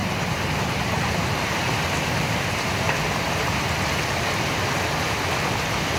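Steady autumn rain falling as an even hiss, with a constant low rumble underneath.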